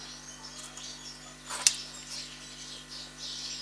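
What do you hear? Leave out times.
Scattered light clicks and taps, about nine in all, from a steel tape measure and a marker handled against a thin sheet-metal can as holes are measured and marked, over a steady low hum.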